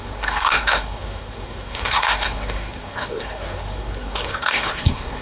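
Scissors snipping through cardstock while cutting notches in a box lid: three short, separate snips.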